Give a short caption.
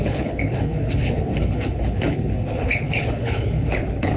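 Boxing gloves landing during sparring: irregular short smacks and pats of punches on gloves and body.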